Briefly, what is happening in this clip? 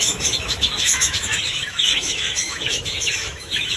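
A flock of budgerigars chattering and chirping without a break.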